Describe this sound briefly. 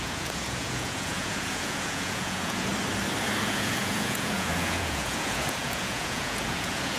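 Steady rain with a Metro Trains X'trapolis 100 electric multiple unit approaching along the track and running into the platform, its low running noise under the hiss of the rain.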